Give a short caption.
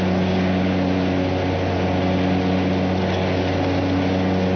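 John Deere Z970R zero-turn mower running at full throttle while mowing.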